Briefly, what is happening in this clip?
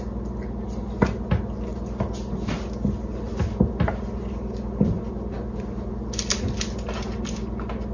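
Scattered small clicks, taps and crinkles as gloved hands arrange sticky sauced pork ribs in disposable aluminium foil trays, a few sharper taps among them, over a steady low hum.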